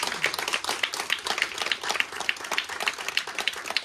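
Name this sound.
applause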